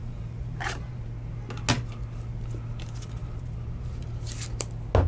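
Trading cards being handled in the hands: a few faint rustles and clicks of card stock, then two sharp knocks close together near the end, over a steady low hum.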